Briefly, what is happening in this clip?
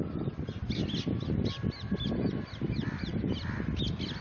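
Crows cawing repeatedly over the low rumble of a passenger train's coaches rolling past.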